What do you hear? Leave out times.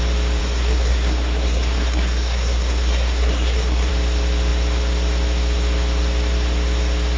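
Steady electrical mains hum with a constant hiss, picked up by the nest-box camera's microphone; no other sound stands out.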